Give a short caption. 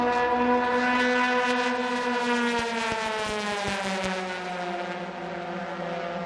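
Porsche 911 RSR race car's flat-six engine at full speed passing by.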